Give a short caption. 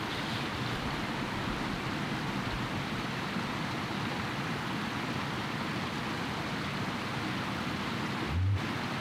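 Male dusky grouse hooting, two series of about six very low hoots.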